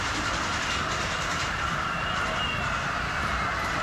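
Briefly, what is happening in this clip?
Hydraulic airplane kiddie ride spinning, a steady mechanical rumble with a faint high whine drifting in pitch. Wind buffets the microphone as it rides along.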